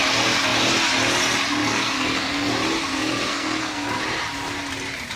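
Car engine revving up and down repeatedly during a burnout, over the hiss of spinning tyres. Both grow steadily quieter.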